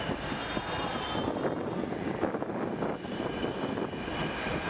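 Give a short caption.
Mumbai Metro train running slowly through a crossover as it changes tracks, its wheels rolling with a steady rumble and squealing in high steady tones through the curved points.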